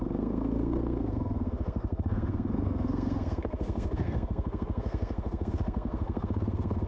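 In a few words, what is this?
motorcycle engine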